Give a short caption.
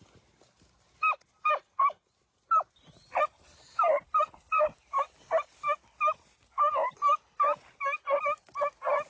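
Two beagles barking on a rabbit's scent trail.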